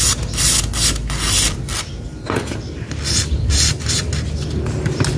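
Aerosol lubricant spray hissing out through a straw in several short bursts onto the seized gear-head screws of an old Makita angle grinder, to loosen them for disassembly. A single sharp click comes about two and a half seconds in.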